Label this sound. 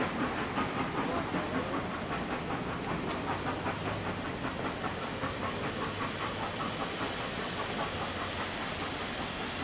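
steam locomotive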